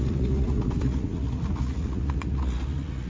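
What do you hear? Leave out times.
A motor vehicle passes by.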